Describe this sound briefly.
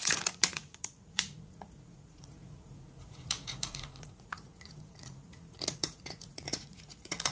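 Domestic cat chewing crunchy dry kibble from a bowl.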